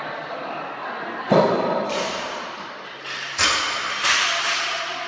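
Heavy thuds on a rubber gym floor during a workout: four impacts, the first about one and a half seconds in and the last near the end, each followed by a short rattling ring.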